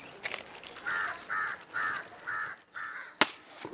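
A crow cawing five times in a steady series, about two calls a second, faint. A single sharp click follows near the end.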